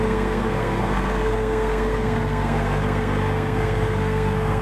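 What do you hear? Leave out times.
An automatic atta chakki flour mill plant running: its stone grinding mills, cyclone blower and sifter make a loud, steady machine drone with a hum of several held tones.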